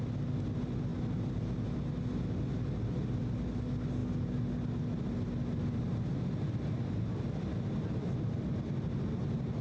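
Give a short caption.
Cabin noise inside an Embraer E190 airliner in flight: a steady low roar of its GE CF34 turbofan engines and the airflow over the fuselage.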